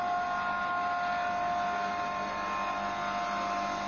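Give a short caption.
Electric motor of a motorcycle lift running with a steady whine of a few high, unchanging tones, lowering the scooter on its platform.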